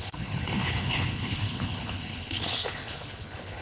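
Insects calling in a steady, high continuous trill, with a few light clicks and rustles.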